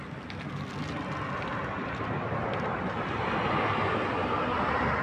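Street traffic noise, a vehicle passing: a steady rushing sound that swells from about a second in, is loudest just past the middle, and eases off near the end.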